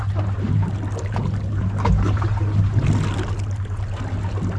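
Outboard engines idling with a steady low hum, with water lapping lightly at the hull.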